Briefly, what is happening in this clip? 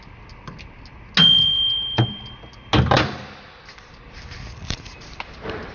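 Dial-timer microwave oven.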